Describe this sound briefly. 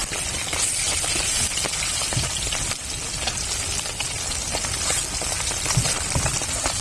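Pieces of bele (goby) fish frying in hot mustard oil in an aluminium wok.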